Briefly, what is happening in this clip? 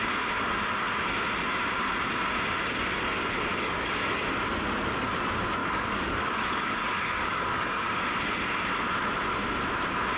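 Steady wind rush over a helmet-mounted camera and road noise at riding speed on a Honda CRF250L, whose single-cylinder engine runs underneath.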